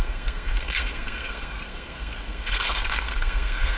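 Heavy fabric boat cover rustling and scraping against the hull as it is pulled off, with two short bursts, about a second in and a longer one near three seconds in, over a steady low rumble.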